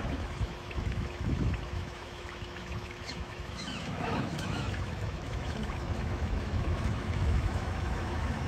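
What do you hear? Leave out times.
Shallow creek water trickling over rocks, with the faint steady whine of an Axial SCX6 1/6-scale RC crawler's electric motor and drivetrain as it crawls over boulders.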